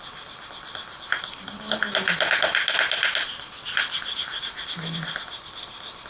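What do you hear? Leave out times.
Leather sole being sanded by hand, abrasive rubbed back and forth over the leather in scratchy strokes. A quick light flurry comes early.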